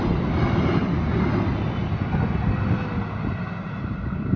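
Passenger train's coaches running past at speed, the wheel-on-rail rumble fading steadily as the train draws away. A few short thumps come near the end.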